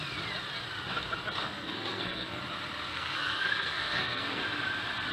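Motorcycle engines running as bikes ride slowly past close by, the engine pitch falling at first and rising again about three seconds in.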